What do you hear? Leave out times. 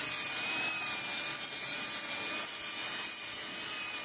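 Grinder running steadily with a faint whine as it grinds down the edge of a wooden roof deck.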